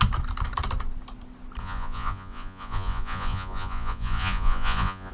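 Typing on a computer keyboard: a quick, irregular run of key clicks as an email address is typed in.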